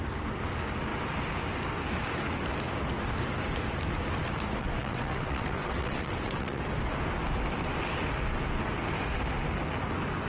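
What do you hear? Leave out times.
Steady rain, a faint, even hiss.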